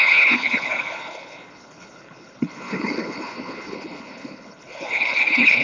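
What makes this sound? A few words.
breathing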